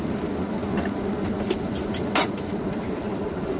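Pot of rice and water simmering on an induction cooktop at medium heat: steady soft bubbling with a few small pops or clicks.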